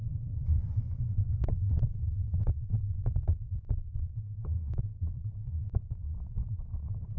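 Bicycle ridden over a rough towpath, heard on an action camera: a constant low rumble with frequent sharp knocks and rattles as the bike jolts over the surface.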